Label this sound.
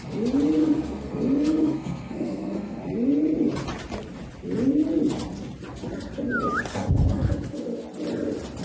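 pigeon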